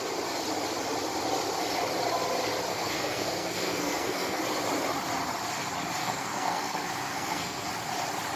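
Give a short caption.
Hong Kong MTR M-Train running through a tunnel, heard from inside the car: a steady rumble and rush from the wheels, track and traction equipment.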